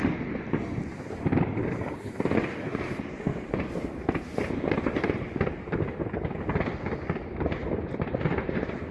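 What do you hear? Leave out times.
Many fireworks going off at once: a dense, unbroken run of overlapping bangs and crackling reports.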